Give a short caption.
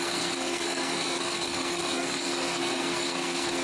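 Small CNC lathe cutting metal bar stock: a steady motor whine with held tones over the cutting noise.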